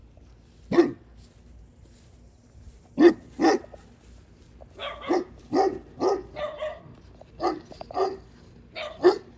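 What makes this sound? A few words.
dog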